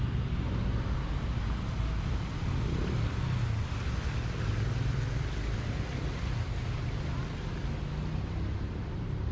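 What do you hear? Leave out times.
Street traffic of motorbikes and cars.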